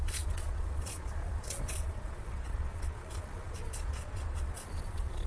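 Small scissors snipping through folded glossy paper: a quick, irregular run of short snips.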